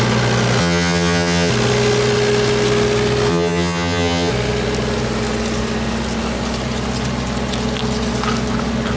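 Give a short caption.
Diesel engine of a CAT 302.4D mini excavator idling steadily, with an even low hum.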